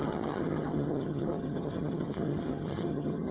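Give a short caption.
Wind rushing over the microphone and skis hissing over packed snow during a fast downhill ski run: a loud, steady rush with no letup.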